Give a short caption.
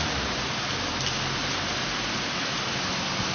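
Heavy rain pouring steadily, with cars driving through the flooded street several times.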